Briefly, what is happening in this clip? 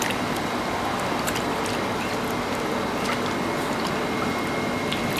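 Water running and splashing over a stainless steel table as a suckling pig carcass is rinsed and rubbed by hand, with scattered small splashes and knocks.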